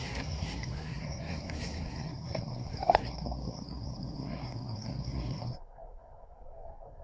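Crickets chirring steadily in a night-time chorus, with a brief, louder sharp call about three seconds in. About six seconds in the chorus cuts off abruptly, leaving a faint, steady, slightly wavering tone.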